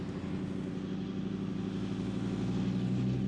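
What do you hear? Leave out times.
Cars driving past one after another in a slow cruise procession, engines running.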